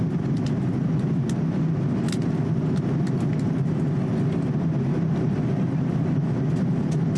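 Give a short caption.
Steady cabin noise of a Boeing 787-8 in flight, the even low rush of engines and airflow heard from inside the cabin.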